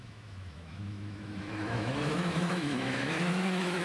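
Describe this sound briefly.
Rally car engines at high revs on a gravel stage.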